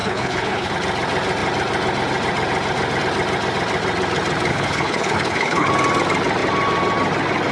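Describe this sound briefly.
A few plastic clicks.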